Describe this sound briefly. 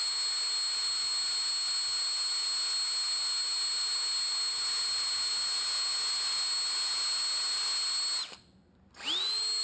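Cordless drill spinning a red Scotch-Brite abrasive in the accumulator piston bores of a Toyota A340 transmission case, putting a crosshatch in them for the oil to hold on the rubber O-ring seals.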